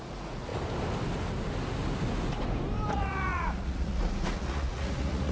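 Storm at sea: heavy waves and wind, rising in level about half a second in. About halfway through comes a short falling cry, and near the end steady low tones come in.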